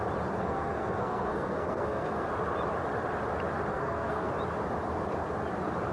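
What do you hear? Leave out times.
Steady outdoor background noise with no rise or fall, with a few faint, short high chirps scattered through it.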